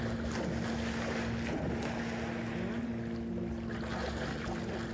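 Steady drone of a distant motorboat engine, with wind noise on the microphone.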